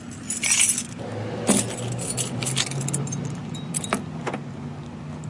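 A ring of metal keys jangling and clinking in a hand, in several separate bursts, over a steady low hum.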